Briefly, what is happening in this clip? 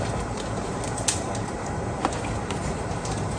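Chicken stock boiling in a steel pot just after soaked rice is added: steady bubbling with irregular sharp pops.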